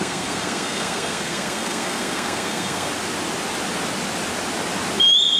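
Steady rushing, water-like hiss of an indoor competition swimming pool hall. About four and a half seconds in, the hiss drops out and a short, loud, high beep sounds for about half a second.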